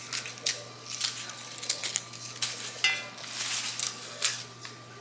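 Roses being sorted and trimmed by hand: a scattered run of short sharp clicks and snips, with one brief ringing tick about three seconds in. A steady low hum runs underneath.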